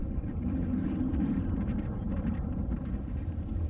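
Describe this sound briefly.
Car engines in slow cruise traffic, running at low speed over a steady low rumble.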